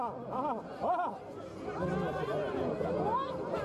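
Crowd of spectators talking and shouting, with several voices calling out over one another.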